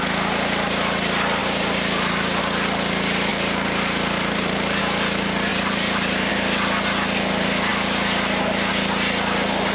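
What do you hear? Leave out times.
Small-engine pressure washer starting.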